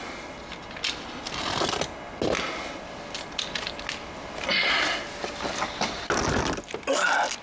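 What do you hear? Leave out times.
A replacement car battery being lifted and set down by hand into its engine-bay tray: irregular knocks and clunks of the battery case against the tray and surrounding parts, with some rustling.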